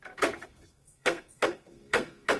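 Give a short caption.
Hammer blows on the wooden hull planks of a boat under construction.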